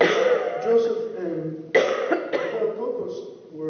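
A man coughing and clearing his throat: two sudden coughing bouts, the first just after the start and the second about two seconds in, each trailing off into throat clearing.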